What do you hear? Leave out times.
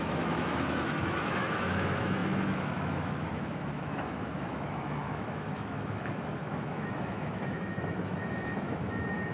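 Road traffic on a street: cars and trucks driving past at low speed.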